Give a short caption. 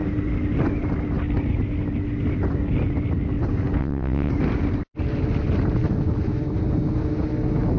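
Motorcycle engine running steadily at road speed, with wind noise on the microphone.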